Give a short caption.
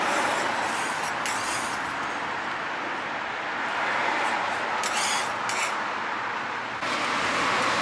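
Steady outdoor street and traffic noise.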